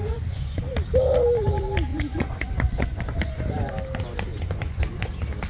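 Quick running footsteps tapping on stone paving, with a high voice calling out about a second in, its pitch falling slowly over a few seconds.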